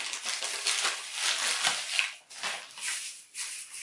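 Plastic packaging rustling and crinkling as a mail-order parcel is unwrapped by hand, in irregular rustles that thin out toward the end.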